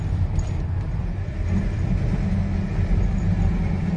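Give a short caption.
Scania K230UB single-decker bus's rear-mounted diesel engine running under way, heard from inside the passenger saloon along with road rumble.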